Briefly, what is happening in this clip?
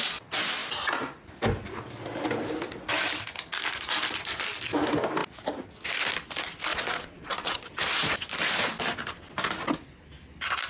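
Close-up handling sounds of cosmetics and packaging: plastic tubes, cases and containers clicking and tapping as they are picked up and dropped into bins, mixed with rustling of plastic and cardboard. A quick, irregular string of clicks and rustles with only short gaps.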